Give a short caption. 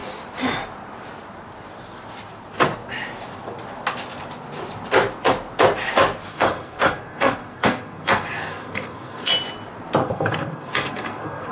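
Deck flashing and deck tiles being worked into place by hand: irregular sharp knocks and clicks with some rubbing and scraping, in clusters.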